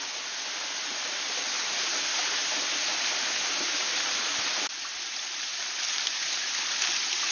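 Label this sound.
stream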